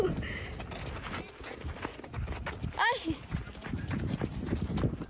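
Footsteps and ball kicks crunching on a dry dirt field, many short scuffs and taps, with one short high-pitched shout about three seconds in.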